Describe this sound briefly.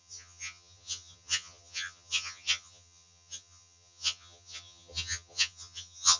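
A person eating.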